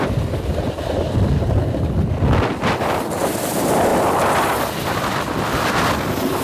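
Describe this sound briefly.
Wind rushing over the microphone of a camera moving downhill behind a snowboarder, with the steady hiss and scrape of edges sliding on packed snow.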